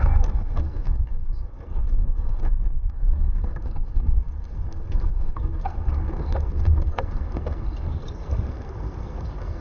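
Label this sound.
wind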